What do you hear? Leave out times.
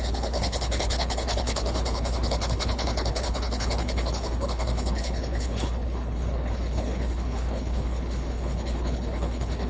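Caran d'Ache Luminance coloured pencil scribbling on paper: a continuous scratchy rubbing of rapid back-and-forth strokes as colour swatches are filled in.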